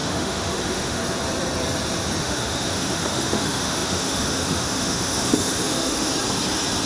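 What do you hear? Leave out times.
Steady, loud rushing hiss of a parked Boeing 737 airliner's air-conditioning and auxiliary power at the boarding door, with a faint steady tone underneath.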